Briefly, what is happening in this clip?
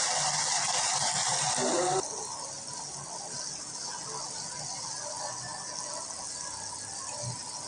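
Eggs frying in a pan of chopped bell peppers: a steady sizzle with a few sharp crackles.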